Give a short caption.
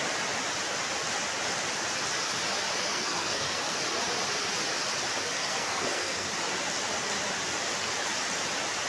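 Heavy rain pouring onto wet paving, a steady hiss of falling water.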